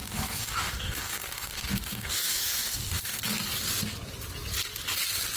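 Woven plastic sacks and dry papaya leaves crinkling and rustling as they are handled, in an irregular run of crackles with louder bursts partway through.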